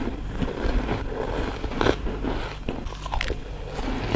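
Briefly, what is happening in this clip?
Biting and crunching of crumbly frozen ice and freezer frost, close to a lapel microphone.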